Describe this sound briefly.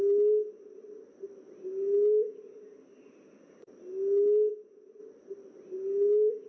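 Common emerald dove cooing.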